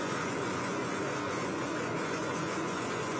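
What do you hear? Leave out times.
An engine running steadily, an even hum that does not change.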